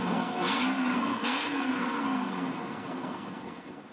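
Mercedes-Benz CL 500's M113 V8 revved twice through its quad exhaust pipes, the pitch climbing and falling with each blip, then sinking back toward idle.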